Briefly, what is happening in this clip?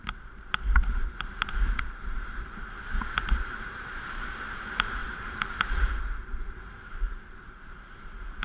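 Skis hissing as they carve through snow, with wind rumbling on a body-mounted action camera's microphone and scattered sharp clicks.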